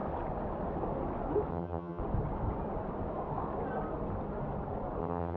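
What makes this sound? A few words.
running water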